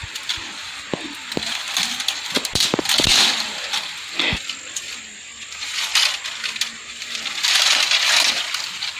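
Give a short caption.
Dry branches and twigs being snapped off by hand and dragged through dry brush: scattered sharp cracks with bursts of rustling.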